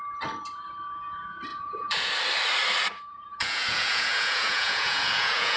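Super Gun SG220 pneumatic vacuum/blow gun triggered twice, with compressed air hissing through it: a burst of about a second, then a longer burst of about two and a half seconds. The gun is set to vacuum to pick up metal shavings.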